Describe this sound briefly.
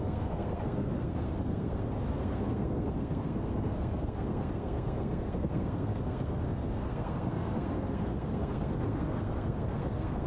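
Steady road and wind noise of a car driving at highway speed, an even low rumble that does not change.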